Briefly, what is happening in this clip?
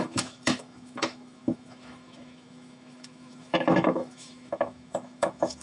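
Short clicks and knocks of a screwdriver and the metal parts of an antique pepperbox pistol against each other and the wooden workbench as the gun is taken apart.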